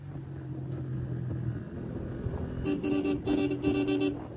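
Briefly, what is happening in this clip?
Kuba CG motorcycle engine running on the move.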